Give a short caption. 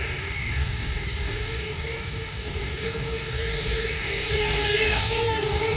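A 5-inch FPV quadcopter's motors and propellers whining steadily.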